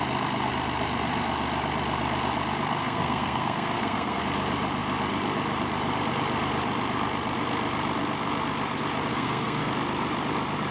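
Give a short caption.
Cessna 172M's four-cylinder Lycoming O-320 engine at full takeoff power as the plane lifts off and climbs out, loud and steady.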